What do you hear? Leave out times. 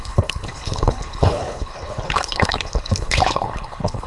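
Sea water sloshing and slapping against a waterproof camera at the surface as it dips under and back out of the waves, with constant crackles and a few louder splashes.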